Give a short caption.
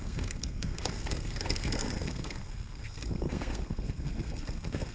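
Mountain bike rolling fast down a dirt forest trail: wind buffeting the chest-mounted camera's microphone, tyres on dirt and the bike rattling and knocking over bumps.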